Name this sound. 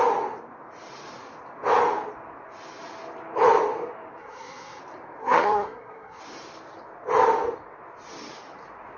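breathing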